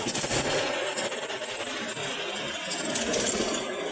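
Car driving over a flyover, heard from inside the cabin: road and engine noise with quick clicks and rattles, louder in the first couple of seconds.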